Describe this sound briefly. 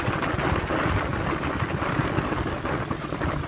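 Motorboat under way at speed: a dense, steady rush of engine, water against the hull and wind.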